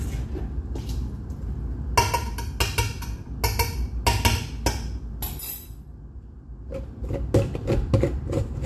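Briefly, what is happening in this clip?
Metal spoon stirring in a large stainless steel pot, clinking and scraping against the sides.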